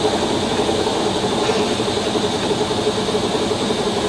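A 1940 American 38-inch-swing engine lathe running under its 30-horsepower spindle drive at one of its higher spindle speeds. It gives an even machine hum with one steady held tone.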